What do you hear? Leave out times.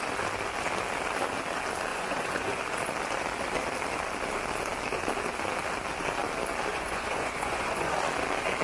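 Heavy rain falling steadily on an umbrella overhead.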